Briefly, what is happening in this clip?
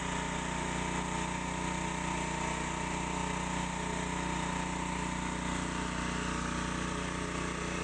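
Small petrol engine running steadily at constant speed, driving the fan of a rice winnowing machine.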